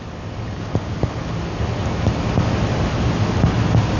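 Indirect finger percussion of the back of the chest: a middle finger striking the middle finger of the other hand laid flat on the bare back, in three pairs of quick taps about a second and a half apart. The taps are meant to bring out the resonant note of air-filled lung over the spaces between the ribs.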